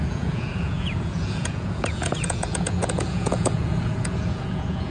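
Two ducklings paddling in a plastic tub of water: a run of small splashes and clicks about two seconds in, and a few faint short high chirps, over a steady low rumble.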